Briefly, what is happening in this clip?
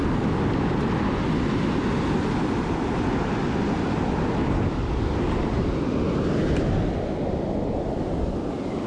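Surf washing up the beach and foaming around the feet in the shallows, a continuous rushing that swells and eases, with wind rumbling on the microphone.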